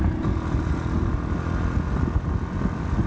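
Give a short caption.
Riding on a motorcycle: wind rushing over the microphone mixed with engine and road noise.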